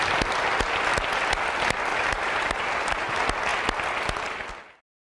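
Audience applauding: many hands clapping in a dense, steady patter that cuts off abruptly near the end.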